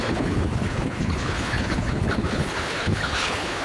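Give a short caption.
Wind buffeting the camera's on-board microphone.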